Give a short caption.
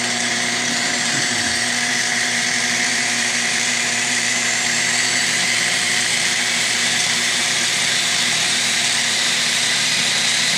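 Angle grinder with a cutting blade, mounted on a homemade sliding attachment, running steadily while cutting aluminum plate.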